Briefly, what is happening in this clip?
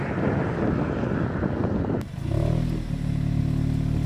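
2015 Audi S3's turbocharged four-cylinder engine and exhaust, stage 1 tuned.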